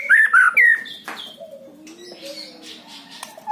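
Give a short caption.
White-rumped shama (murai batu) singing.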